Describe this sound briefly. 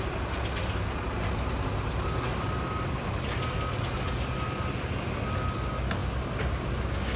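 Steady loud running noise of an XCMG truck crane working in a yard.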